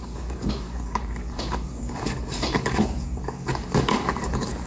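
Cardboard box being opened by hand: small scattered scratches, clicks and rustles of the cardboard flaps, with a sharper snap about three seconds in and another about a second later.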